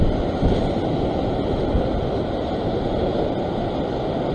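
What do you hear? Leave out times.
Ocean surf surging and washing over a rocky shore ledge: a steady rush of breaking swell, swelling louder a few times, with wind on the microphone.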